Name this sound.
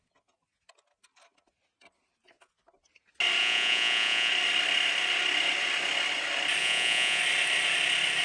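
lathe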